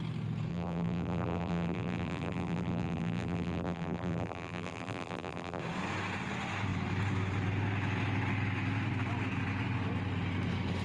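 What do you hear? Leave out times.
The Raminator monster truck's engine revving in a string of short rises and falls.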